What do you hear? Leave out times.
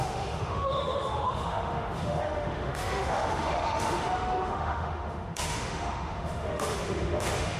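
Badminton rally in an echoing sports hall: rackets strike the shuttlecock in a series of sharp hits, with brief high squeaks from shoes on the court floor.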